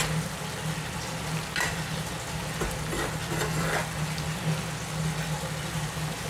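A metal spoon stirring and scraping ground beef and diced vegetables around a frying pan, with a few sharper scrapes against the pan, the sharpest about one and a half seconds in, over a steady sizzle as the last of the sauce cooks off. A low steady hum runs underneath.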